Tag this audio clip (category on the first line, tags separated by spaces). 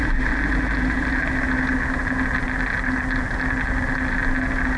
Soundscapes > Nature
phenological-recording field-recording data-to-sound soundscape alice-holt-forest Dendrophone modified-soundscape sound-installation artistic-intervention nature natural-soundscape raspberry-pi weather-data